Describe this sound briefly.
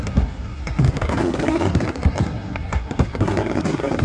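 Aerial firework shells bursting in a rapid barrage of bangs and crackles.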